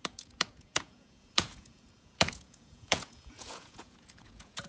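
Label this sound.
hammer on rock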